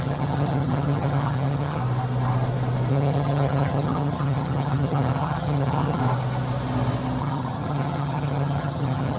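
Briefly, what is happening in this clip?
John Deere 410 backhoe loader's diesel engine running steadily under way, heard from the operator's seat as a continuous low drone.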